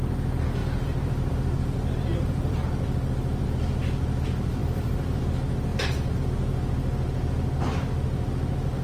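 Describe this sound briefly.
Inside a 2009 Orion VII NG diesel-electric hybrid bus (Cummins ISB engine, BAE Systems HybriDrive): a steady low drone of the running drivetrain and air conditioning.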